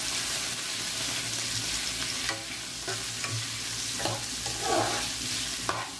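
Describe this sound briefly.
Boiled chicken gizzards with sliced onion and garlic sizzling in an aluminium frying pan while a metal spoon stirs and scrapes them around the pan, over a steady low hum.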